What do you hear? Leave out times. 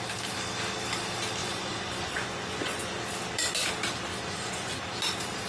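A utensil stirring shredded beef in barbecue sauce in a glass bowl, clinking against the glass now and then: a few short sharp clinks.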